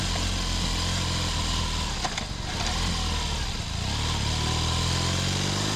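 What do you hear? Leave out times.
BMW R nineT's boxer twin engine pulling under way, its revs climbing in each gear and dropping sharply at each of several gear changes.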